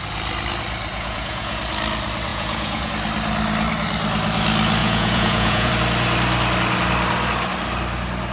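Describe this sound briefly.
Tractor engines driving slowly past.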